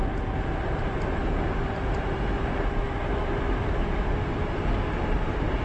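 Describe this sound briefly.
Electric bike ridden flat out at about 30 to 34 mph: a steady motor whine over heavy wind rush on the microphone and tyre noise from the road.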